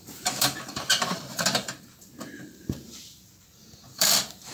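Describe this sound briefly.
Irregular clicks and knocks from hands handling the metal tank of a Petromax Rapid pressure lantern.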